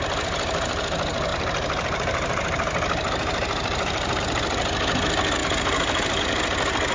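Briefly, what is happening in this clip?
Tractor's diesel engine idling steadily.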